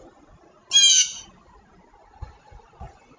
Sound effects > Animals
This is the sound of the blue jay that was in the tree near me, while I sat on a park bench.